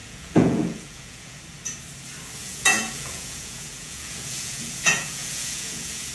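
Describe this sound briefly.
Metal spoon stirring vegetables frying in oil in a stainless-steel kadai, with a light sizzle. About four sharp knocks of the spoon against the pan come through it.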